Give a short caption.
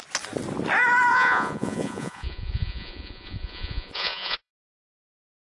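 Lions rushing a hyena: scuffling.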